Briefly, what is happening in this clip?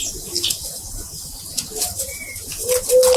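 A dove cooing.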